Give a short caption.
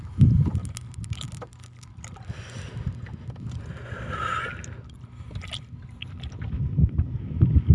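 Wind buffeting the microphone and water slapping against a small boat's hull, a low uneven rumble, with scattered light clicks and knocks.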